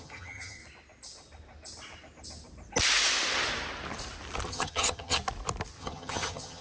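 A single .22 LR rifle shot: one sharp crack about two and a half seconds in that dies away over a second or so, followed by a few sharp clicks.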